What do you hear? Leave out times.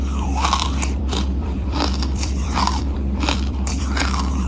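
Close-miked biting and chewing of hard charcoal chunks.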